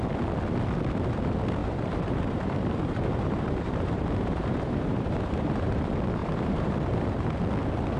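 Steady wind rush and road noise from a motorcycle riding at highway speed, the wind rumbling on the camera microphone.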